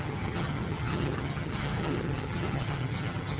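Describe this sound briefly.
Motor and stainless-steel drum of a 50 kg semi-automatic industrial washing machine running: a steady low hum and rumble, with occasional rattling knocks.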